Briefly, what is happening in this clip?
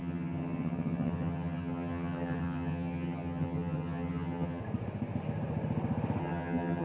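An engine running steadily.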